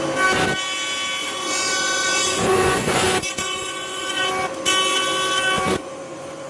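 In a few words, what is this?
CNC router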